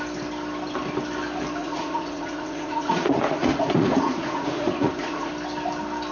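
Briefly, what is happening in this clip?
Aquarium filter running with a steady hum and a trickle of water.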